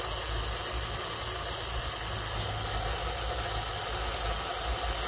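Compressed-air aerosol generator running at 3 atmospheres, a steady even hiss as it blows Varidol anti-varroa mist through its nozzle into a beehive entrance.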